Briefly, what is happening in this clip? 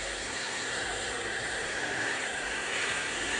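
Seashore ambience: a steady rushing hiss of small waves washing on the shore, with wind.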